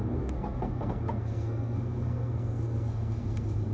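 Alfa Romeo Giulietta Veloce S's 1750 TBi turbocharged inline four-cylinder engine running at a steady drone under way, heard from inside the cabin over tyre and road noise.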